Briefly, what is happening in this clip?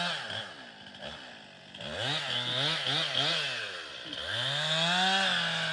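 Two-stroke chainsaw cutting into a stringybark trunk, revving up under load and dropping back to idle several times between cuts.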